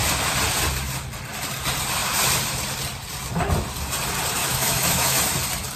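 Tissue paper rustling steadily as it is pulled out of a gift bag.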